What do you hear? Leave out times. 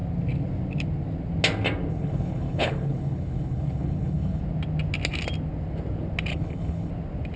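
Scattered metallic clicks and clinks as a PTXtreme paintball pistol and its small metal parts are handled and loaded at a glass table.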